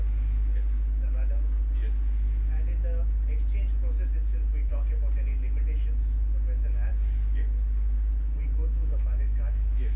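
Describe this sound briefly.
Steady low drone of a pilot boat's engine, heard inside its wheelhouse, with men's voices talking over it.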